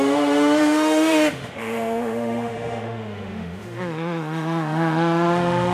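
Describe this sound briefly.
Rally cars at full throttle, their engines revving up through the gears with a sharp drop in pitch at each shift. Several passes follow one after another.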